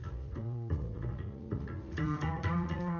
haus waldfrieden, alf - Alf, private concert, Haus Waldfrieden
excerpt from private concert at a vineyard above the river moselle, part of the concert series "bitte nicht fuettern" (i. e. do not feed) in private spaces. playing: dirk raulf, sax - hartmut kracht, bass - frank köllges, drums. recorded may 27, 2007.